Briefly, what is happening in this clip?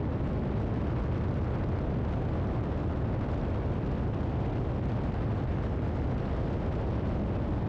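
A biplane's engine and propeller drone steadily in flight, mixed with rushing wind on a tail-mounted camera; loud and unchanging throughout.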